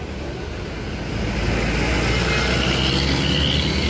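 Intercity coach's diesel engine running as the bus pulls past close by and away, over a steady low rumble of road traffic. There is a brief toot right at the start.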